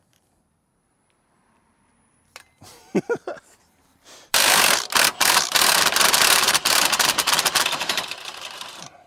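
Red Milwaukee cordless impact wrench hammering on an exhaust downpipe bolt to loosen it: a few short blips about four and a half seconds in, then a loud, rapid run of impacts for about three seconds that fades out near the end.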